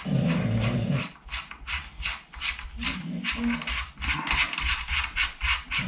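Threaded muzzle piece being screwed by hand onto the muzzle of a G&G PCC-45 airsoft gun: a run of quick small clicks that grows dense and regular, about four or five a second, from about four seconds in. There are short low hums from a man's voice near the start and about three seconds in.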